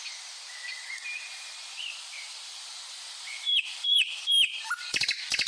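Birdsong over a steady hiss. Faint thin whistles come first, then three loud, clear whistled notes past the middle, each dropping at its end. A fast rattle of clicks follows near the end.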